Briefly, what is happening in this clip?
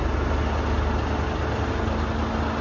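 Scania G360 truck's diesel engine running steadily, driving the hydraulic pump while the HMF loader crane unfolds and telescopes its boom out, with a faint steady hydraulic whine.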